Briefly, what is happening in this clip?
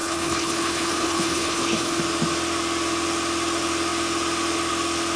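Air compressor running with a steady hum while a zero-turn mower tire is inflated.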